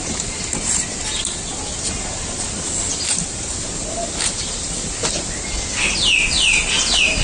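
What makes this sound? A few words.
cow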